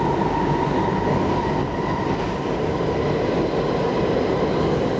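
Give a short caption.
Stockholm Metro C14 train running, heard from inside the passenger car.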